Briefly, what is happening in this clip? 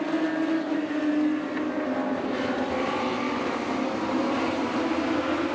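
A pack of US Legend race cars, with Yamaha four-cylinder motorcycle engines, racing at speed around an asphalt oval. The engines run together in a steady din whose pitch rises and falls as the cars accelerate out of the turns and lift into them.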